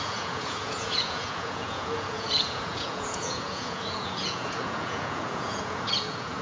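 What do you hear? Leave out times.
Steady hiss of rain falling on leafy plants, with birds calling over it.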